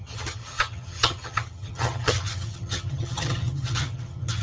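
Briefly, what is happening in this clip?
Paper banknotes and a clear plastic binder envelope rustling and crinkling in irregular short strokes as hands count and tuck the bills into the pocket, over a steady low hum.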